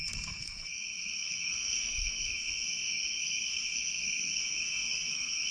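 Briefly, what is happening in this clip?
Steady high-pitched chorus of night insects, crickets, ringing on two pitches without a break.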